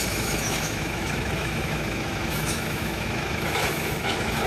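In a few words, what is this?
hydraulic breaker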